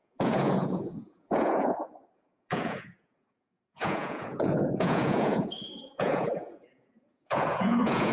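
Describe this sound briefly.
Jai alai pelota hitting the walls and floor of the court during a rally, a quick series of sharp hits each ringing on in the hall. A few short high squeaks sound between the hits.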